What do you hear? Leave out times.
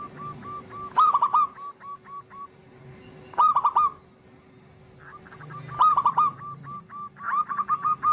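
Zebra dove (perkutut) cooing.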